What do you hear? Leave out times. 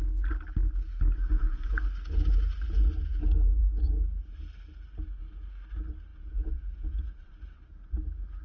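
Choppy water slapping and gurgling against a radio-controlled model sailboat's hull and the waterproof camera riding at the surface, over a heavy low rumble of wind and water on the housing.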